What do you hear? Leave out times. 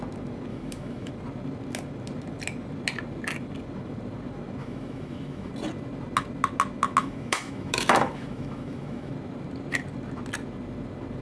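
Brown eggs being tapped and cracked open one after another over a ceramic bowl.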